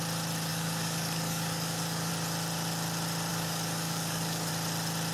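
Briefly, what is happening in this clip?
Air-cooled flat-four engine of a VW Thing running steadily while its carburetor is adjusted.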